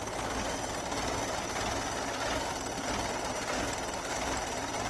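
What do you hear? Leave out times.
Belarus 892.2 tractor's turbodiesel engine running steadily, heard up close, with an even mechanical clatter and a slow regular pulse.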